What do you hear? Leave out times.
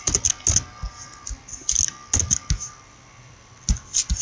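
Computer keyboard being typed on in quick runs of keystrokes, with short pauses between the runs.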